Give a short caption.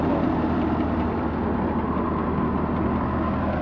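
Wheat thresher running steadily under load: a continuous engine hum beneath the broad rushing noise of the threshing machine.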